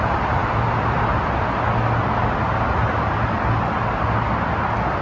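Steady outdoor background noise: an even rumble and hiss with a low hum that swells and fades.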